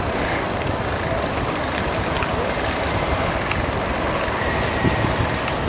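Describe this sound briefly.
Bicycle riding noise picked up by a smartphone on a bike-mounted gimbal: a steady low rumble of wind on the microphone and rolling tyres, with a few small clicks and rattles.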